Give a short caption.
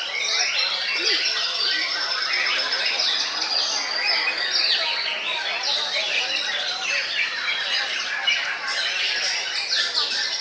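Many white-rumped shamas singing at once: a dense, unbroken chorus of quick overlapping whistles and chattering phrases.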